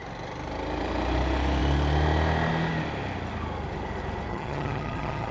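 A motor vehicle engine revving up, its pitch rising over about two seconds and then easing back, over steady traffic and road noise.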